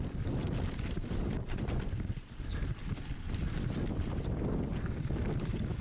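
Wind buffeting the microphone of a mountain bike action camera with the rumble of tyres on a rocky dirt trail, broken by frequent sharp clicks and rattles from the bike over rough ground.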